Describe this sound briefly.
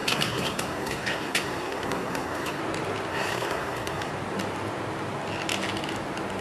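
Plastic clicking and knocking from a Rhino action figure as its loose parts are pressed back together and its joints are moved.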